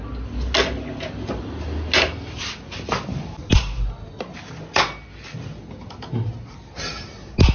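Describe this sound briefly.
Sharp clicks and knocks from a patient transfer chair's locking caster wheels, as the brake pedals are pressed down and released.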